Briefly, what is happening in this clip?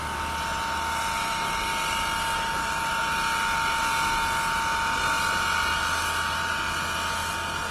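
Reading & Northern 425, a 4-6-2 Pacific steam locomotive, standing with steam up: a steady whine over a hiss of steam.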